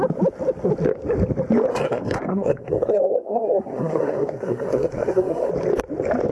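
Muffled sound of water sloshing and bubbling around a camera held just under the surface, with muffled voices mixed in and a short low hum near the end.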